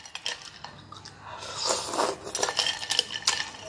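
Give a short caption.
A metal spoon stirring and scraping through an iced milky dessert in a glass bowl, clinking against the glass and the ice cubes in several spells with short pauses between.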